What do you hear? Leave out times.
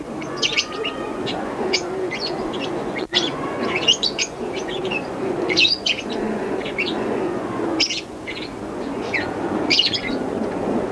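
Many small birds chirping continuously in quick high notes, with a low, repeated cooing underneath.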